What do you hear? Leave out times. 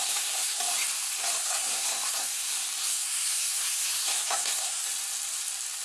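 Curry paste of onion, garlic and spices sizzling as it fries in a metal pot, with a metal spoon scraping and clicking against the pot as it is stirred.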